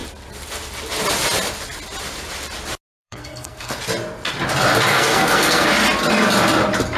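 Clinks and clatter of sheet-metal grill parts being handled, with a sharp knock near the end. The sound drops out for a moment about three seconds in.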